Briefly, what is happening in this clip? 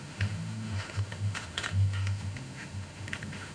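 Clear plastic model-train case being handled: a run of light clicks and taps as the case is worked open and an N scale locomotive is lifted out of its foam insert, with a few low bumps.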